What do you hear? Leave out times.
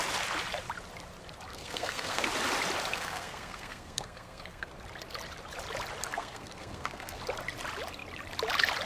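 Ocean surf.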